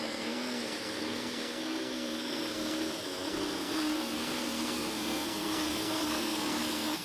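Modified pulling tractor's engine running flat out under load with a steady, wavering drone. About six and a half seconds in it cuts off suddenly and the pitch falls away as the engine winds down: it has let go and caught fire during the pull.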